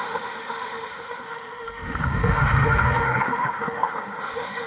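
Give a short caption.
Scuba diver breathing through a regulator, heard underwater.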